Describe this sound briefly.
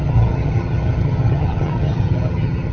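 Motorboat under way: a steady low rumble of the motor with wind on the microphone and voices in the background.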